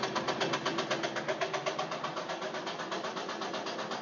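A machine running with a steady, rapid rattling pulse, about eight beats a second, over a steady hum.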